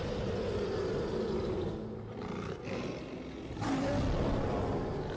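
Lion roaring: two long roars of about two seconds each, the second starting about three and a half seconds in and the louder of the two.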